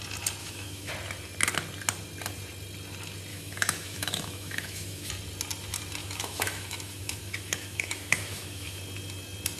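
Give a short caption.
Two cats eating dry kibble: irregular, crisp crunching clicks as they chew, over a steady low hum.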